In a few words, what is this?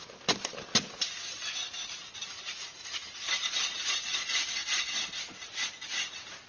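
digging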